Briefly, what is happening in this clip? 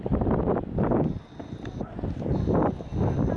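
Wind buffeting the camera microphone in uneven gusts, with people chatting in the background.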